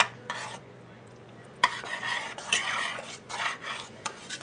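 A metal spoon stirring grated Parmesan into thick tomato meat sauce in a stainless steel pot. A sharp clink comes near the start, then repeated scraping strokes from about two seconds in.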